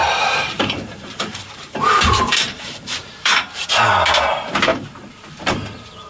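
Steel parts of a Harbor Freight drywall lift being handled during setup: metal scraping twice as parts slide against each other, with sharp metal clanks and clicks between.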